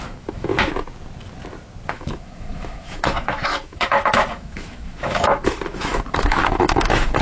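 Hard plastic Hasbro Black Series Bo-Katan Kryze helmet replica being handled and pulled on over the head: a string of light plastic clicks, knocks and rustles from the shell, its padding and straps, with a sharper knock about five seconds in.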